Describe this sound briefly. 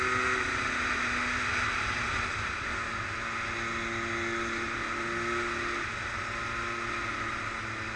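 HM 125 Derapage's two-stroke single-cylinder engine pulling along in gear.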